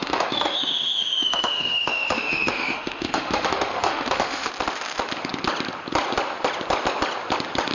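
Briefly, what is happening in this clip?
Fireworks display: dense, continuous crackling and popping of aerial bursts.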